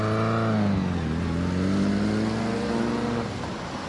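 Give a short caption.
Suzuki Inazuma 400's inline-four through a WR'S aftermarket silencer, pulling away.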